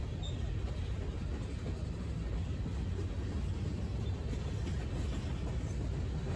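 Freight train of hopper cars rolling past, a loud, steady low rumble of steel wheels on rail.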